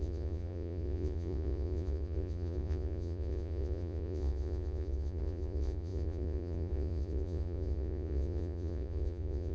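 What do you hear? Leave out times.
Mountain bike ridden at speed: a steady, loud rumble of wind on the camera microphone and tyre noise, with light scattered rattles.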